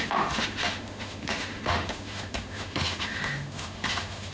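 Hands kneading oiled flour dough in a plastic bowl: irregular thuds and slaps as the dough is pressed, folded and knocked against the bowl, the loudest about one and a half seconds in.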